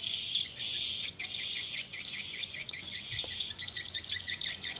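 A swiftlet call recording played through a swiftlet-house amplifier's horn tweeters: rapid high-pitched chirping and ticking twitter, thicker and faster in the second half. The passage resembles the calls of swiftlets in courtship, chasing one another.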